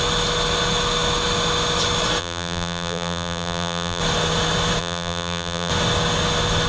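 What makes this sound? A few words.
electrical hum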